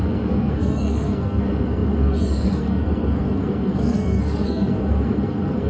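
Kitten mewing: four short, high-pitched mews spaced about a second and a half apart, the first one faint, over a steady low hum.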